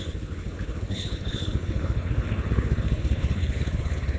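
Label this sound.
engine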